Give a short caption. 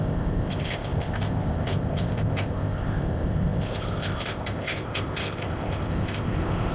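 Cat eating dry kibble from a steel bowl.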